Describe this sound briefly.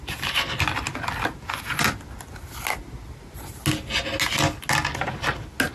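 Plastic toy tea cups, saucers and spoons of a Minnie Mouse tea set being picked up and set down: light clicks, taps and scrapes of hard plastic on plastic and on the table, in irregular clusters with brief pauses.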